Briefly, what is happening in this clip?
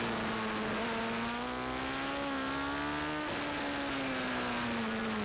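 Honda sport bike engine at racing speed with heavy wind rush on the onboard microphone.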